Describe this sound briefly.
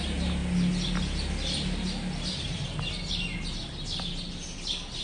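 Small birds chirping continuously in a dense, rapid chatter, with a few faint sharp knocks in between.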